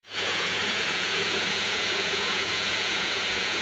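Steady hiss with a faint low hum underneath, unchanging throughout, starting just after the opening instant: room noise.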